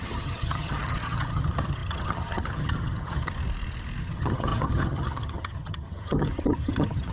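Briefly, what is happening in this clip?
Fezzari Cascade Peak mountain bike ridden along a dirt trail: a steady low rumble of wind on the microphone over tyre and frame noise.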